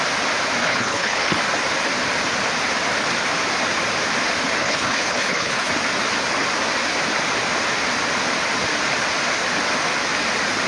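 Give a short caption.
Shallow stream flowing over rocks: a steady rushing of water, with a few faint ticks.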